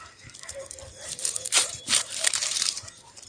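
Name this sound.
onion peeling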